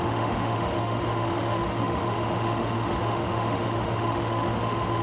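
Steady background hum and hiss with a few constant tones, unchanging throughout; no distinct chewing or utensil sounds stand out.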